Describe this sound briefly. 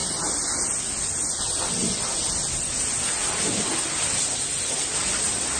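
Pressure washer's water jet hitting the side of a truck cab, a steady hiss of spray as the soap foam is rinsed off.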